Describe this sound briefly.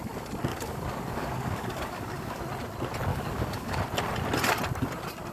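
Alpine coaster sled running down its steel-tube track: a steady rolling rumble of the wheels on the rails, with wind on the microphone.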